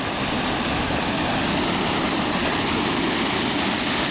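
Water pouring through the gates of a river weir into whitewater below: a deep, steady, loud rush.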